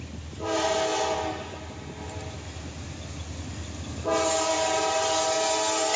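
Diesel freight locomotive's multi-chime air horn sounding for the grade crossing: a blast of about a second, then a long blast starting about four seconds in, over the low rumble of the approaching train.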